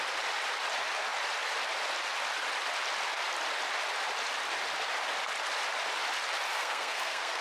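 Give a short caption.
Shallow, clear stream running steadily over a gravel and cobble bed, an even rush of moving water with no change through the whole stretch.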